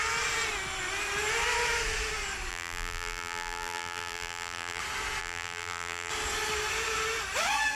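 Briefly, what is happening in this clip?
EMAX Hawk 5 racing quadcopter flying close by on a 3S battery: the steady whine of its brushless motors and propellers, wavering in pitch as the throttle changes, a clean sound.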